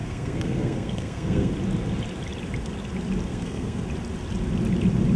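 Heavy rain falling on asphalt pavement: a steady wash of rain with scattered drop ticks, swelling louder about four and a half seconds in.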